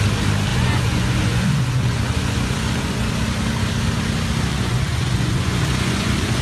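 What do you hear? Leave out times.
Two ATV engines running in deep mud while one quad tows the other out on a line.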